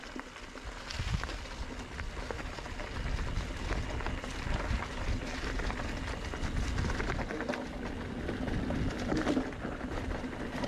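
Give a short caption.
Mountain bike descending a dirt singletrack: tyres rolling and skidding over dirt and roots, the bike's frame and parts rattling over bumps, and wind rushing over the microphone.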